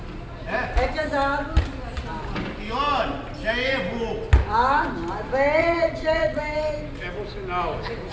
Lisbon, Escolas Gerais - street corner
conversation on the street, tram 28 arriving, departure. binaural, use headphones
Lisbon, Portugal, 3 July, ~12:00